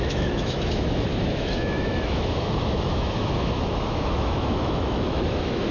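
Wind buffeting the microphone over shallow surf washing up on the beach, a steady rushing noise. A few faint clicks and two short faint beeps come through about a half and two seconds in.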